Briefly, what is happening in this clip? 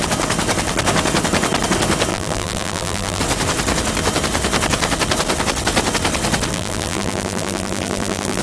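Helicopter rotor beating rapidly and steadily over a steady engine whine.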